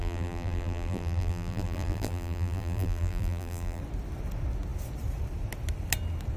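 Steady low outdoor rumble, with a few sharp, scattered clicks and taps of hand work on a car's upper radiator hose as it is being removed.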